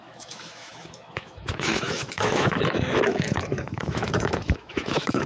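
Rustling and crackling close to the microphone, with scattered clicks, starting about one and a half seconds in, mixed with muffled voices.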